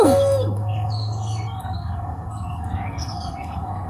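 A loud, drawn-out voice falls away within the first second. After it, birds chirp faintly now and then over a steady low hum.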